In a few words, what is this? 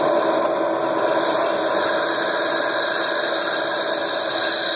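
milling machine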